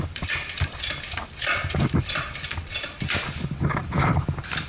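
Irregular mechanical clicks, rattles and scrapes from a walk-behind automatic transplanter being handled, with one sharper click about three seconds in.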